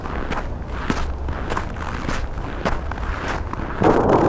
path of seasons, Piramida, Maribor - silvester walk, snow